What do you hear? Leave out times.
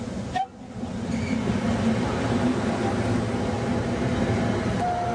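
SEPTA Silverliner electric commuter train passing close at speed.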